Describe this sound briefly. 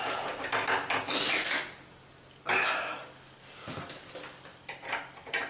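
A screwdriver backing out the mounting screws of a brass lever door handle, with irregular metal scraping and clicking from the screws and handle hardware.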